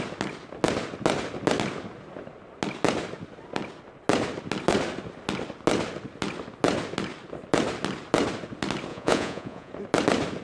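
Consumer firework battery firing aerial shots in quick succession: a rapid string of sharp bangs, about two a second and often in close pairs, each with a short echoing tail, stopping about ten seconds in.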